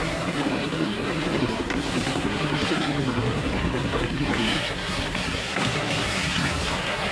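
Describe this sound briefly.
Wind and water rushing along the hull of an Impulse 26 sailboat under sail, as a steady wash.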